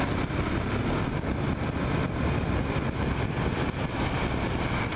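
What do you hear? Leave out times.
KTM Duke motorcycle engine under way, its revs rising and falling as it is ridden through a run of bends, heard from a microphone on the tank together with wind and road noise.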